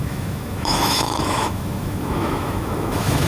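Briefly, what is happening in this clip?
A man snoring in his sleep.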